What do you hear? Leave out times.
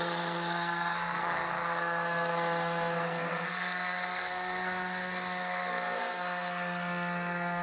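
Electric orbital finishing sander starting up.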